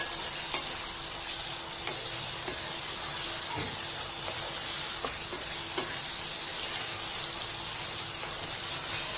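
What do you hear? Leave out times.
Mutton liver gravy sizzling in a nonstick pan while a wooden spatula stirs it, with light scrapes and taps of the spatula on the pan.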